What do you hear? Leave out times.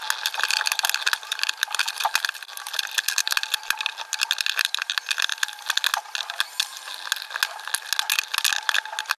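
Screwdriver tip scraping and prying at staples and a cardboard backing on a wooden board: many small clicks and scrapes, with the card tearing.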